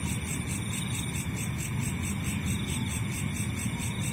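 A chorus of night insects trilling: a steady high-pitched trill with a fast, even pulsing above it, over a low background rumble.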